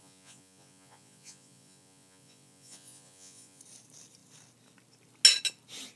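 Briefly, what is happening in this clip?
Close-miked chewing of a mouthful of vegetable stir fry, many small wet mouth clicks over a steady low hum. A few sharper clicks stand out.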